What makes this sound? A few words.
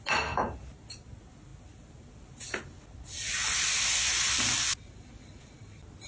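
hot oil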